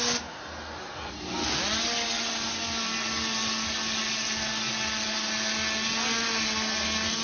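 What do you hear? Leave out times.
A small electric motor running with a steady whine.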